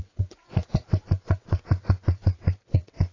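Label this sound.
rhythmic pulse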